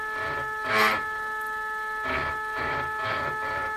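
Stepper motors of a homemade coil winder, the geared spindle stepper and the X-axis stepper, running together in a slow synchronized jog: a steady whine of several pitches with an uneven mechanical noise that swells every half second or so. The geared stepper is a noisy one.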